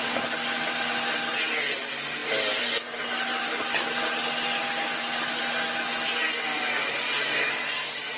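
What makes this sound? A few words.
table saw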